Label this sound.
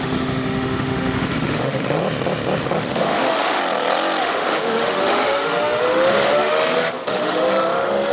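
motorcycle exhaust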